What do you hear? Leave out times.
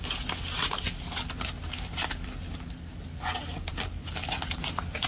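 Paper banknotes being handled and slid into the clear plastic pockets of a ring-bound cash budget binder: faint, scattered rustling and crinkling of paper and vinyl, with short clicks as the binder pages are handled.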